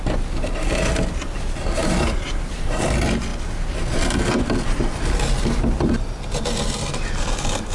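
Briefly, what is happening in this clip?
Old glued-on radio grille cloth being peeled by hand off a wooden cabinet frame.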